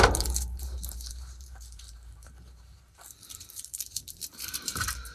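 A sharp thump just after the start as the rubber watch strap is set down on the tabletop, fading out over a couple of seconds, then scattered crinkling of the thin clear protective film taken off the strap's buckle, in two spells.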